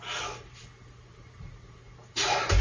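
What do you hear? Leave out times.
A man's hard breathing during a single bodyweight pull-up.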